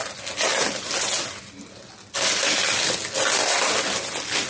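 Record packaging being handled, crinkling and rustling in two stretches: one starting about half a second in, and a longer, louder one from a little past two seconds.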